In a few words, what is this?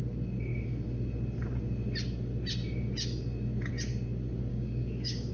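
birds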